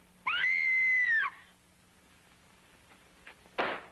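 A woman's scream, about a second long: it rises to a high held pitch and then falls away. A single sharp knock or thud follows near the end.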